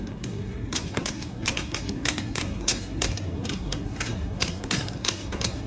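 Moluccan cockatoo's claws clicking on a hardwood floor as it walks: irregular sharp clicks, about two or three a second, starting about half a second in.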